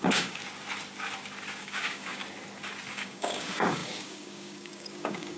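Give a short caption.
Kittens playing in a clear-sided enclosure: scattered light taps and scuffles.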